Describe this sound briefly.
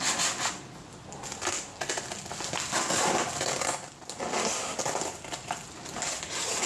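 Scissors cutting along the edge of a padded paper mailer, an irregular run of crisp snips and paper crinkling as the envelope is handled.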